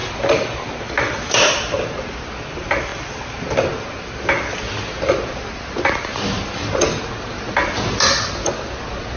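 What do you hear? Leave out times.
Hydraulic floor jack being pumped by its handle to raise a car.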